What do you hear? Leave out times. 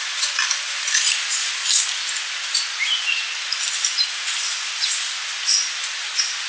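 Sooty babblers giving short, sharp, high-pitched call notes, scattered irregularly, over a faint steady hiss.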